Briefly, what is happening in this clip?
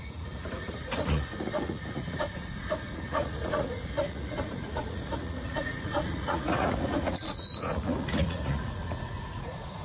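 Small narrow-gauge steam locomotive rolling slowly with its carriages, wheels clicking and knocking over rail joints and points.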